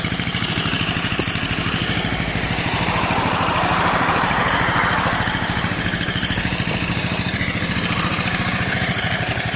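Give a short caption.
1977 Mountfield Minor M4 lawn mower's Briggs & Stratton 3 HP single-cylinder four-stroke engine running steadily on its first run after four years standing, with its auto-choke carburettor not yet overhauled.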